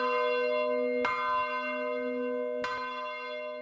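A church bell swinging in its belfry, struck by its clapper three times about a second and a half apart, each stroke ringing on in long sustained tones that slowly fade.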